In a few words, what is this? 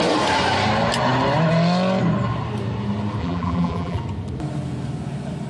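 car engine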